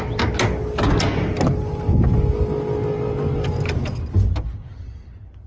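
Truck cab door being opened and a person climbing up into the cab: a series of latch clicks, knocks and a heavy thump. The door shuts with a knock about four and a half seconds in, after which the sound is muffled and much quieter.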